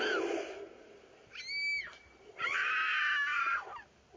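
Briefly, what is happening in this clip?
A wild beast's snarls and shrill, wailing cries, several in quick succession, each arching up and falling off.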